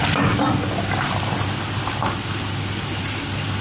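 Aluminium lid on a steel kadai being handled, giving a few light clinks in the first second and two fainter ones later, over a faint steady hum.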